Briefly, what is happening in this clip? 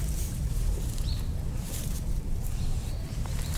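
Outdoor harbour ambience.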